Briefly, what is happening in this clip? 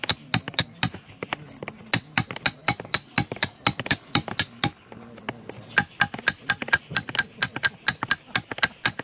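Rapid ringing taps of a flat iron bar striking a bamboo rammer, packing dark firework composition into bundled paper tubes for ground spinners.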